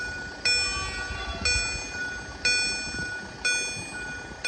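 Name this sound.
crossing bell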